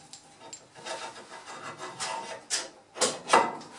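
Hardened steel front axle pivot pin being slid down through its new bushes in the cast axle housing, metal rubbing and scraping. Three short, louder scrapes come near the end.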